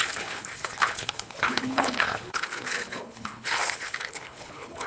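Plastic toy excavator scooping through loose gravel: stones crunching and scraping in short, irregular scrapes about once a second.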